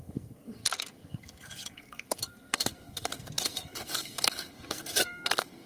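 A bladed hand tool knocking and scraping against rocks: a quick, irregular run of sharp clicks and clinks, some with a brief ring. It starts about half a second in.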